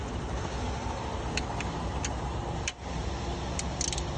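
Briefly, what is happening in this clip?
An engine idling steadily in the background.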